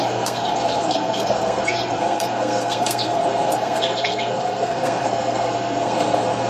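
High-output gas wok burner running with a steady rush of flame, with scattered light clicks and clinks of a metal ladle and egg shell over it.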